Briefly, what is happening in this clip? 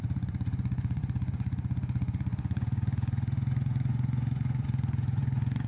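Honda ATV engine running at low, steady revs as the quad is ridden slowly over grass.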